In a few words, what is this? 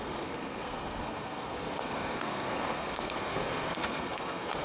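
handling noise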